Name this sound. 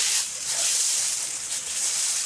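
raking embers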